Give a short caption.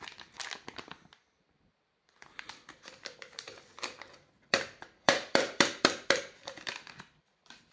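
Foil sachet of protein powder crinkling and rustling as it is opened and emptied, with clicks and taps from a stainless steel shaker.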